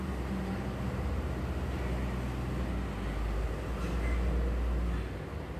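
A steady low rumble, like a vehicle engine, that eases off about four and a half seconds in.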